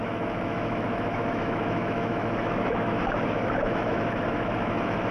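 Grout pump running for post-tensioning duct grouting: a steady mechanical hiss and hum, with a few faint knocks around the middle.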